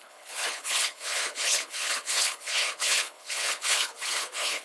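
Hand saw cutting wood in steady back-and-forth strokes, about three a second, starting about half a second in.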